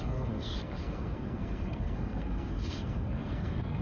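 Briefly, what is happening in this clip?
City street ambience: a steady low traffic rumble with the voices of passersby.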